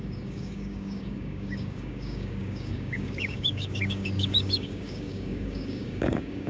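Ducklings peeping: short high chirps, a few at first and then a quick cluster in the middle, over a steady low hum. Near the end there is a sudden loud knock.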